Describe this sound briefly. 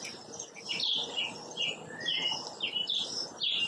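Small birds chirping in a dense chorus: many short, high notes overlap with hardly a pause.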